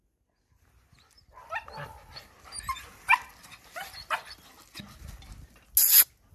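German Shepherd puppies yipping and squealing in play, a run of short high calls roughly two a second that starts after about a second and a half. About six seconds in comes a brief, loud, harsh burst.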